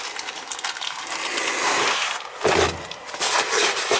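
Rustling and crinkling of parts being handled and rummaged through, with one sharp knock about two and a half seconds in and a few lighter clicks after it.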